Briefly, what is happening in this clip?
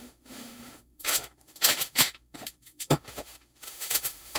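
Plastic condiment bottles and jars being picked up, set down and slid along a pantry shelf.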